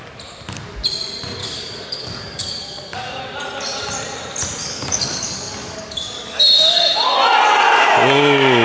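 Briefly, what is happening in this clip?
Basketball game on a hardwood gym court: the ball bounces and thuds on the floor with sneaker noise, echoing in the large hall.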